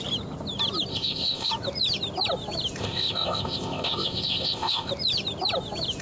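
Domestic chicks peeping: a dense, continuous stream of short, high-pitched, falling cheeps from several birds at once.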